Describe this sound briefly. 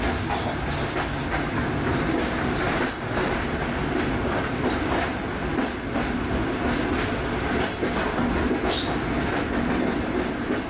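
Sulzer-engined Electroputere LDE 2100 diesel-electric locomotive running while hauling a passenger train, heard at the coupling to the first coach: a steady engine note under the rumble of the running gear, with wheels clattering over rail joints and frequent knocks.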